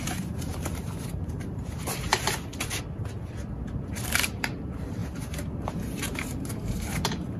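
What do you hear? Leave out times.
Bolt cutter snipping through the bike's packaging.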